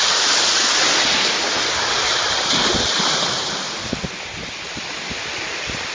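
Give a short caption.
Small Baltic Sea waves breaking and washing up a sandy shore.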